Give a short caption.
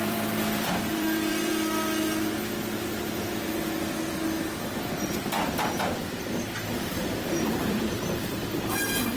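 Covered hopper cars rolling slowly past on the rails, pushed by a trackmobile whose diesel engine runs with a steady low drone.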